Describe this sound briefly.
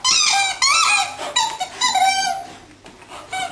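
A dog's squeaky toy squealing over and over as a beagle chews and squeezes it, each squeal sliding up or down in pitch.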